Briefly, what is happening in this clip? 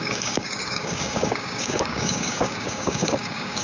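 Stick-welding arc from a 7018 electrode laying a cap bead on a steel bevel plate: a steady hissing crackle. It grows louder and spattier.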